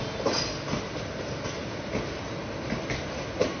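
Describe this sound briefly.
Indian Railways passenger train running: a steady rumble with the clickety-clack of wheels on rail joints.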